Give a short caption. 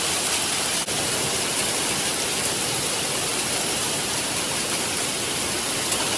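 Small hail mixed with rain pelting a wet paved lot: a steady, dense hiss.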